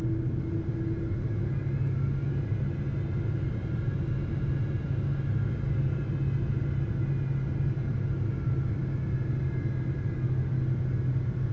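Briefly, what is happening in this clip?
Steady cabin noise inside a Boeing 777-200 airliner in flight: a low drone of the engines and rushing air, with faint whining tones that drift slightly in pitch.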